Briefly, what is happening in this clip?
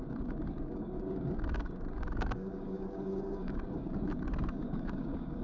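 An engine running steadily.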